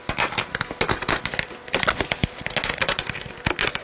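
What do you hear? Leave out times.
Plastic push-pin retainers being pried out of a plastic trim panel with a trim tool: a run of short sharp clicks and scrapes.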